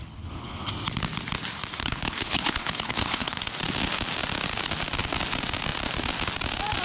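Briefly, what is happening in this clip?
Ground fountain firework spraying sparks.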